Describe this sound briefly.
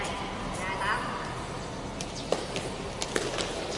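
A feathered shuttlecock kicked back and forth in a đá cầu rally.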